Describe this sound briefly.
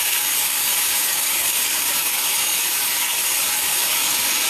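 Band sawmill running.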